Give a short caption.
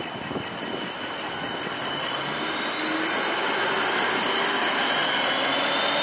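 Articulated city tram running on its street rails as it pulls away.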